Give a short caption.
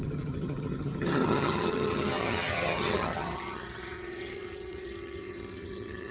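Quad ATV engines launching off the line in a dirt drag race: a loud engine rumble.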